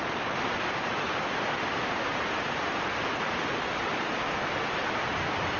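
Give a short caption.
Steady rush of water in the canal lock, even and unbroken.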